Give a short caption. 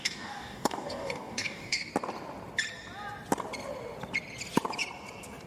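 Tennis ball struck back and forth by rackets in a long baseline rally on a hard court, each hit a sharp pop with the bounces in between.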